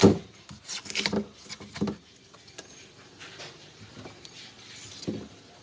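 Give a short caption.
Irregular scraping, rubbing and knocking of a screwdriver probing and prying at the taped top rim of a chest deep freezer's cabinet, while hunting for the buried capillary tube.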